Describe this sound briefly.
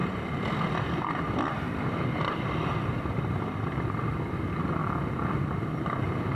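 Many off-road vehicle engines running together as a column of enduro motorcycles.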